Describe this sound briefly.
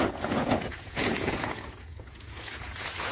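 Crinkling and rustling of a plastic-lined woven sack being handled.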